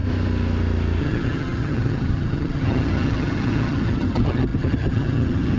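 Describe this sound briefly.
BMW F 850 GS Adventure's parallel-twin engine running under way. Its pitch climbs steadily and drops sharply at gear changes.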